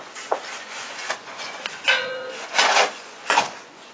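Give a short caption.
Irregular clinks, scrapes and knocks of masonry work: shovels scraping sand in a wheelbarrow and stones being handled and set down.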